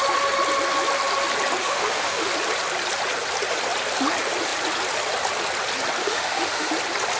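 Steady rushing noise like running water, with a faint two-note hum that dies away about a third of the way in. The whole sound fades out shortly before the end.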